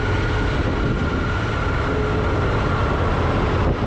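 Steady wind and road rumble from a motorbike riding at speed, with its engine running under it. A faint steady high tone fades out about three seconds in.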